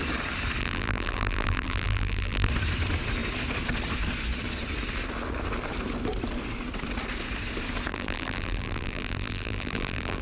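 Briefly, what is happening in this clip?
Wind rushing over a GoPro's microphone, with a steady low rumble, and knobby mountain-bike tyres rolling fast on dry dirt, with light rattles and ticks from the bike, a Santa Cruz Hightower LT, on a downhill run.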